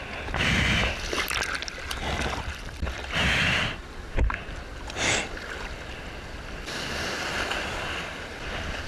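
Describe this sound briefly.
Breaking whitewater rushing and splashing over a waterproof action camera in the shore break.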